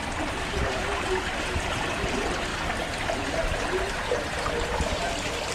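Steady rain with muddy rainwater runoff streaming across a bare dirt yard, an even hiss.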